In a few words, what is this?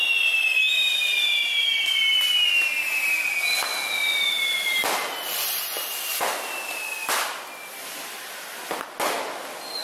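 fireworks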